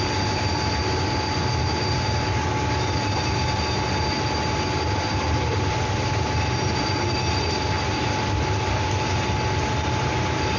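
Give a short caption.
Heavy rain falling on a flooded street, a steady even hiss.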